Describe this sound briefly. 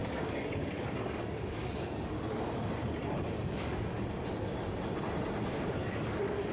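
Empty oil tank cars of a freight train rolling past close by: a steady rumble of steel wheels on rail with clickety-clack over the rail joints. A few sharp metallic clanks stand out.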